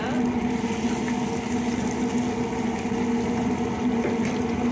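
Catfish fillets deep-frying in a Cajun fryer: hot oil sizzling and bubbling steadily over a constant hum. There is a short metallic clack about four seconds in as a fry basket is lifted from the oil.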